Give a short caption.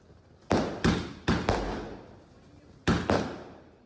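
A Terminator 3 multi-shot sky shot firework cake firing.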